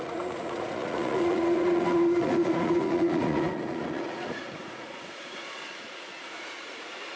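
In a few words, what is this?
freight train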